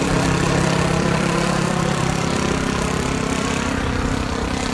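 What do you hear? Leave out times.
OS 95 four-stroke glow engine of a radio-controlled de Havilland DH-60 Gipsy Moth model biplane running steadily in flight.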